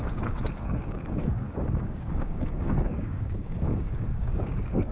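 Wind buffeting the microphone and knobby tyres rolling fast over loose dirt and gravel on a Scott Gambler downhill mountain bike, with a steady run of clicks and rattles from the bike and the stones.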